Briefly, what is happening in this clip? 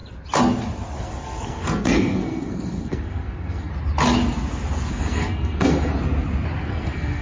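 Inline skates grinding down a steel stair handrail.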